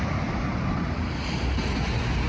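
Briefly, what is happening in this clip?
Boeing 777 jet airliner on final approach passing low overhead, its engine noise fading steadily as it moves away. Wind rumbles on the microphone underneath.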